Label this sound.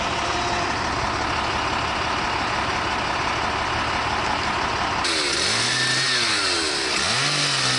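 engine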